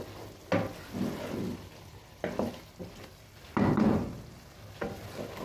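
Wooden spoon stirring meatballs, onions and tomato paste in a nonstick frying pan, scraping and knocking against the pan several times, the loudest knock about three and a half seconds in. A faint steady sizzle of frying runs underneath as the tomato paste fries with the meatballs.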